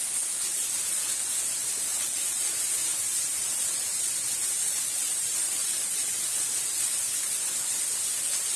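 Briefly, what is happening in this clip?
Small waterfall, a thin stream falling onto rocks and into a pool, making a steady high-pitched hiss of splashing water.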